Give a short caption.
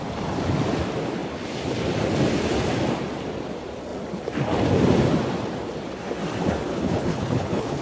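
Wind buffeting an outdoor microphone: a loud rushing noise that rises and falls in uneven gusts.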